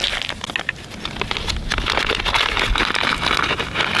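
Small metal screws and hardware parts clicking and rattling against each other as they are sorted by hand, with some crinkling.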